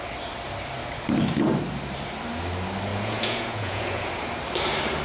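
Two sharp knocks about a second in and a lighter click near the end, from handling the multimeter and the test-rig fittings, over a low steady hum.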